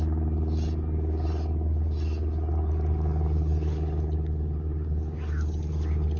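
Steady low mechanical hum made of several fixed tones, unchanging throughout, with a few faint brief scrapes higher up near the end.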